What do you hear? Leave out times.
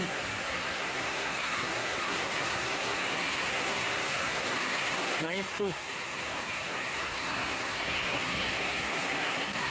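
Shallow, rocky stream running steadily over stones and small riffles: an even, constant rush of water.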